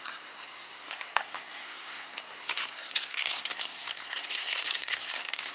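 Small clear plastic bag of toy parts handled in the fingers. A few light clicks come first, then steady crinkling of the plastic from about three seconds in.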